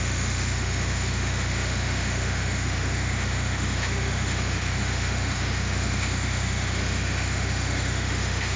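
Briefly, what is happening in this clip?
Farm tractor engine running steadily at working speed while pulling a hay rake, heard from the tractor, with a steady hiss over the low engine drone.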